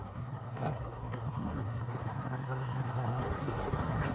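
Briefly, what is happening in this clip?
Rescue boat's motor running at low speed, a steady low hum that grows slowly louder during a slow turn while pushing a sailboat into its slip.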